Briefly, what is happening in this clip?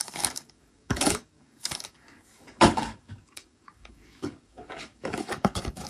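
Cardboard blaster box of trading cards being opened, its flaps rubbing and tearing, with scattered taps.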